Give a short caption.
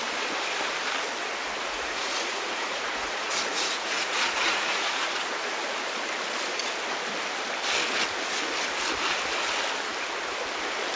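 River water rushing steadily.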